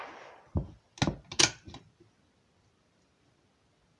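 The echo of a .22 short rifle shot dies away, then about five sharp metallic clicks follow within about a second as the Cooey Ace single-shot bolt-action's bolt is worked to open the action and extract the spent case.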